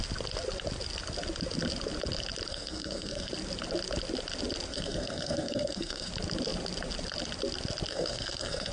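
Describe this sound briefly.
Underwater reef ambience heard through a submerged camera: a steady crackle of many small clicks over a low, shifting wash of moving water and a steady high hiss.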